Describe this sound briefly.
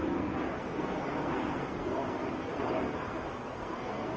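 Honey bees buzzing at the hive, a continuous dense hum of many bees that rises and falls in loudness with brief louder swells.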